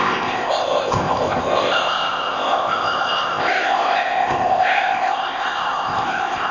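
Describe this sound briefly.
Basketball bouncing on a sports-hall floor during play, with short sharp knocks scattered through. Indistinct voices chatter throughout, and everything echoes in the large hall.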